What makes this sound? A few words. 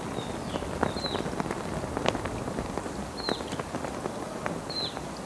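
wind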